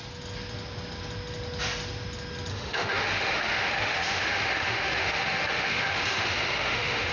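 Metal lathe running with a steady machine hum; about two and a half seconds in, a much louder, even machine noise starts suddenly and holds, easing slightly near the end.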